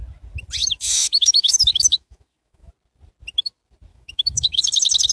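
European goldfinch singing: two fast phrases of high, rapid twittering notes with a brief pair of notes between them. A low rumble runs underneath.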